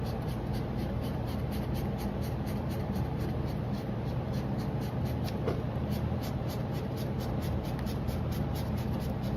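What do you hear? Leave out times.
Felt-tip marker scribbling on drawing paper in quick, rapid back-and-forth strokes while colouring in a ring, with a steady low hum underneath.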